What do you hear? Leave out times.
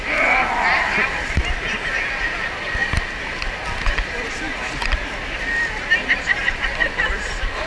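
Chatter of a crowd of people talking around the microphone, with a few sharp knocks.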